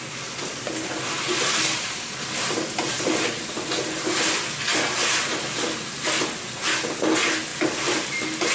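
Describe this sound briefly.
Wooden spatula scraping and stirring chicken pieces and chicken feet in green curry paste around a metal pot, in irregular strokes over the sizzle of frying; the paste is being stir-fried until fragrant.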